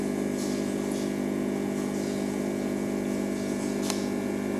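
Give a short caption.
Steady electrical hum of aquarium equipment, a stack of several low held tones.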